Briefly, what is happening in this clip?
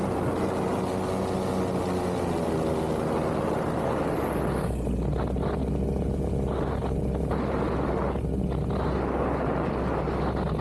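Paramotor engine and propeller droning in flight, the pitch rising and falling with the throttle.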